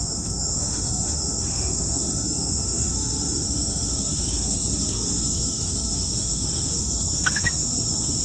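Steady high-pitched insect chorus, with a low even rumbling noise beneath it and a brief chirp about seven seconds in.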